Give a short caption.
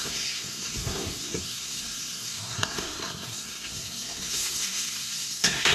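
Food sizzling steadily in a hot frying pan, with scattered sharp knocks and scrapes of a utensil against the pan.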